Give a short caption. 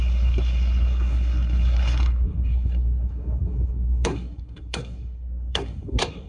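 Cordless angle grinder running against steel, grinding at the welds on an old forklift door handle.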